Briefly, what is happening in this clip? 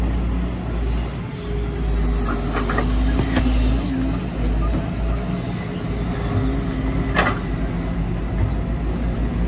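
Diesel engine of an excavator working, its pitch rising and falling with load, with several sharp metallic clanks scattered through it.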